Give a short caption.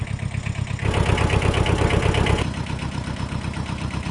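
Kubota B5100E sub-compact tractor's diesel engine running steadily at idle.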